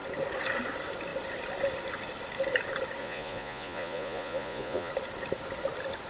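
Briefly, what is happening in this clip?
Underwater ambience.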